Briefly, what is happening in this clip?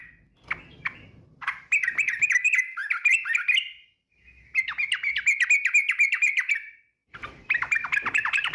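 Yellow-vented bulbul (trucukan) singing in-form.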